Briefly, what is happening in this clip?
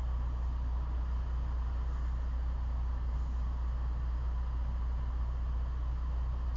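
Semi truck's diesel engine running steadily at low speed, heard from inside the cab as a constant deep rumble while the truck creeps forward.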